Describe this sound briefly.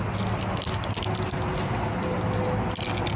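A small plastic bag crinkling, with light clicks and jingles of small metal lock keys being taken out of it.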